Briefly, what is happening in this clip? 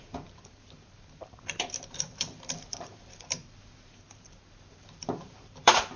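Irregular small clicks and taps of wiring being handled: a tumble dryer heater's plastic-sleeved spade connectors being pulled off and pushed onto terminals. The sharpest click comes late on.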